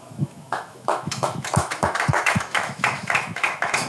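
Scattered clapping from a small audience, starting about a second in and running on irregularly, as one speaker finishes his point.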